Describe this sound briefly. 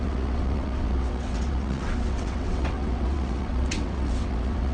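Air conditioner running with a steady low hum.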